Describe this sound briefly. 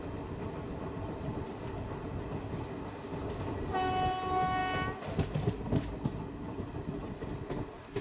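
Garib Rath Express coach running along the track, heard at its open door: a steady rumble of wheels on rail with scattered clicks over rail joints.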